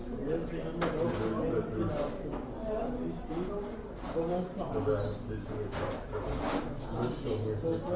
Linz, Österreich - gasthaus lindbauer
gasthaus lindbauer, linke brückenstr. 2, 4040 linz